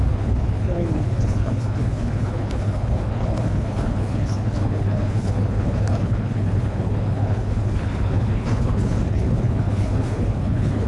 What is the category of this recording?
Soundscapes > Indoors